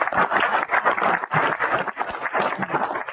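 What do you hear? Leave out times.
A roomful of people applauding, many hands clapping at once.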